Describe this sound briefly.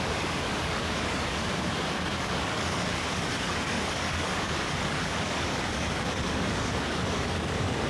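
Small waterfalls splashing into a pool and a shallow stream running over gravel.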